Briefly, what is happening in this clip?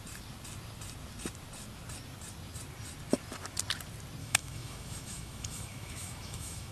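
A cleaver blade scoring raw squid on a wooden cutting board.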